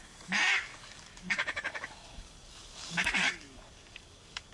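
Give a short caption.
Duck quacking.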